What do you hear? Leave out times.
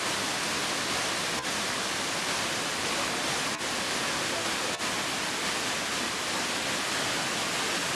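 Waterfall.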